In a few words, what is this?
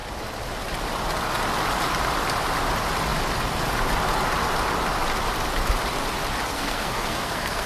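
rain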